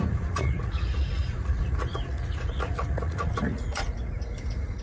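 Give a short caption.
Scattered small clicks and taps of a screwdriver working the terminal screws and wires in a pool booster pump's motor wiring box, over a steady low hum.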